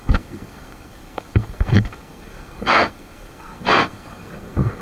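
Two loud, rushing breaths right at the microphone, about a second apart, from a swimmer holding the camera to her face. A few short, low knocks come before and after them.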